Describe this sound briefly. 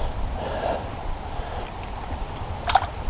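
Water splashing and lapping as a landing net holding a trout is lowered into the lake shallows.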